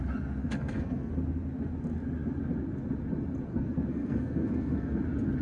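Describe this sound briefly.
San Francisco California Street cable car riding along its rails: a steady low hum and rattle throughout, with a few short clanks and brief squeaks scattered through.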